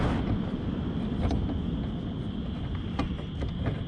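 Handling noise from a metal motorcycle crash bar and its mounting hardware being worked into place by hand: a brushing rustle at the start, one sharper click about one and a half seconds in, and a few light clicks and knocks after.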